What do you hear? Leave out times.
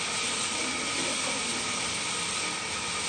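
Steady hiss of a gas stove burner on high flame under a wok, with rice vermicelli sizzling as a spatula stirs it in the wok just after chicken stock has gone in.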